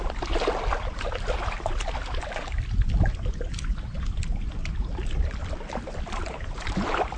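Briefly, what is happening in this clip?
Wind buffeting the microphone with a steady low rumble, and small wind-driven waves lapping on a rocky lakeshore.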